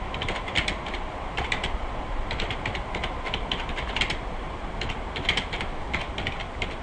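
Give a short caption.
Typing on a computer keyboard: quick, irregular keystrokes in short runs, over a steady low hum.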